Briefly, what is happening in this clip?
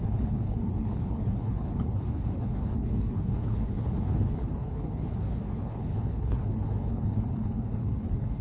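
Cabin noise of a 2008 Porsche 997 Carrera driving down a bumpy road: a steady low rumble of the rear-mounted 3.6-litre flat-six engine and tyres.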